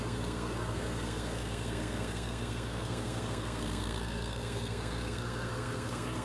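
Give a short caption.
IMT 558 tractor's diesel engine running steadily while it powers an SIP SK 80 forage harvester chopping dry corn for silage.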